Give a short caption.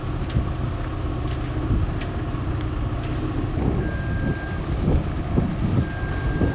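Wind buffeting the microphone on a sailing yacht's deck.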